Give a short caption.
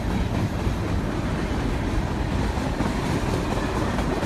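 Manifest freight train's cars (tank cars, hoppers and lumber flatcars) rolling past close by in a steady rumble, the wheels clicking over the rail joints.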